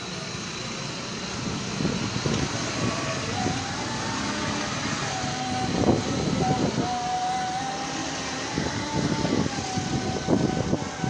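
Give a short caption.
Steady motor-vehicle rumble with a wavering whine.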